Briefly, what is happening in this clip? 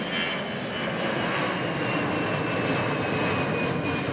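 Airliner engines running loud and steady, with a high whine that slowly falls in pitch.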